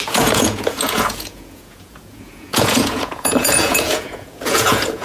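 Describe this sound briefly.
Brass valves and fittings clinking against each other in a cardboard box as they are handled, with the rustle of the plastic bag they are packed in, in a series of short bursts.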